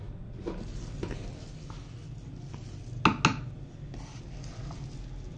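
A spoon stirring and mashing thick chicken and chana dal kabab mixture in a clay pot, scraping and knocking against the pot, with two sharper knocks in quick succession a little past the middle.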